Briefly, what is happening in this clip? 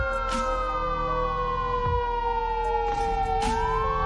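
Emergency vehicle siren wailing in a slow rise and fall.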